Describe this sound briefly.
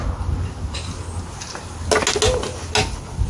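Metal clicks of a socket on a breaker bar being fitted onto a car's wheel nut.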